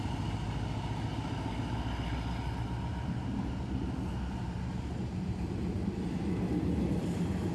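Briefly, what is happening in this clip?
Diesel locomotive engine running with a steady low drone as it hauls passenger coaches slowly out.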